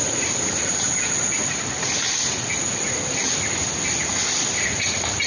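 Insects in forest undergrowth keeping up a faint, steady high-pitched drone, with a few faint brief sounds over it.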